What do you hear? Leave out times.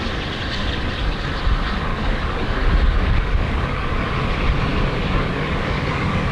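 GWR Castle Class four-cylinder 4-6-0 steam locomotive approaching under steam with its train, its sound growing steadily louder as it nears.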